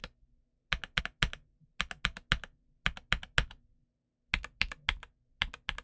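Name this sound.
mechanical keyboard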